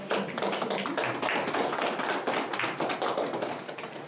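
A small group of people clapping their hands in applause, a dense run of irregular claps.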